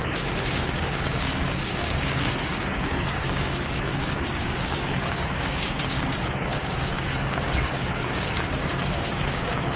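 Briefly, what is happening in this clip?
Steady rain falling, an even hiss of drops with a few louder single drops landing close by now and then.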